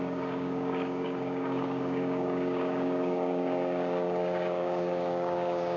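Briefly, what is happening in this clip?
Propeller aircraft engine droning steadily, its pitch shifting slowly.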